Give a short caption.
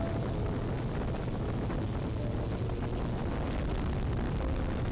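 Yuneec Typhoon Q500+ quadcopter's motors and propellers running in flight, a steady whir with a low hum underneath.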